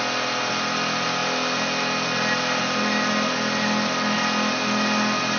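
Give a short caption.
Stepper motors of a home-built RepStrap 3D printer whining steadily as they drive the bed and extruder during a print, several steady tones together.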